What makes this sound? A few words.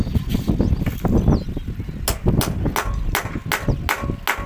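hammer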